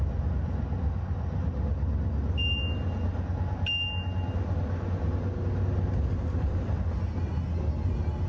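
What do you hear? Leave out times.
Scania V8 truck on the move: a steady low engine and road drone.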